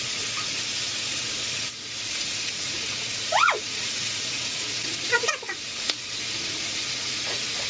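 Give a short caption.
Pork belly (samgyeopsal) sizzling steadily as it grills.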